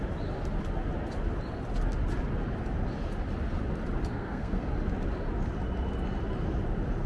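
City street ambience: a steady rumble of traffic with general street noise, growing slightly louder about two seconds in.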